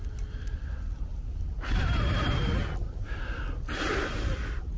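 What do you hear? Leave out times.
Chicken grilling in a wire basket over a charcoal mangal, under a low steady rumble.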